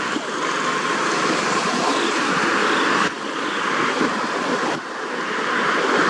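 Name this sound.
ambient noise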